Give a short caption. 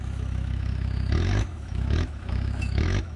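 Land Rover Discovery TD5's five-cylinder turbodiesel engine revving under load as the truck crawls through a deep rut.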